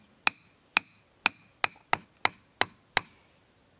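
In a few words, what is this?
wood knocking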